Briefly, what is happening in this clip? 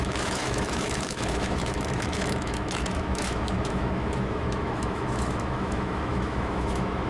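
Pot of vegetables boiling under a glass lid: a steady hum underneath.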